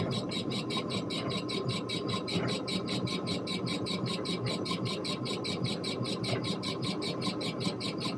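Laser engraver's stepper motors driving the head in a raster pass, chirping in an even pulse of about five a second over a steady thin whine. This is the machine engraving a logo under a LaOS controller.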